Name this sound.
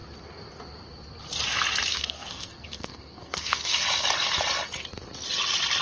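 water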